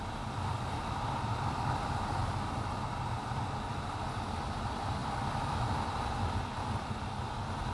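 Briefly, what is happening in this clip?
Honda sport motorcycle riding along a road at steady speed.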